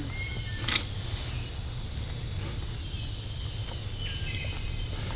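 Steady high-pitched drone of insects calling in chorus over a low rumble, with a sharp click at the start and another about half a second in.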